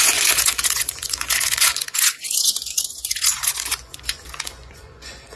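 Thin clear plastic bag crinkling and tearing as it is pulled open by hand. The crackling is dense at first and dies down over the last second or so.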